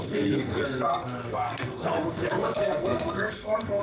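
Indistinct talk with a few sharp clicks and taps from a tape measure and miniatures being handled on the gaming table.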